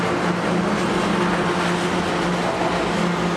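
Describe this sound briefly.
CN freight train of tank cars rolling slowly on the rails, giving steady wheel-and-rail noise over a steady low drone.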